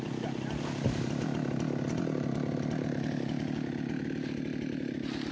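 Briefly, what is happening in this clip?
Husqvarna chainsaw idling steadily after the felling cut.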